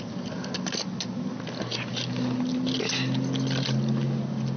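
Tin foil being crunched and crinkled in hand-cranked plastic Lego gears: scattered clicks and crackles, with the sharpest crunch about three seconds in.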